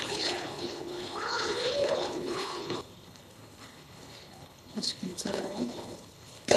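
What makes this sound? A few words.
speech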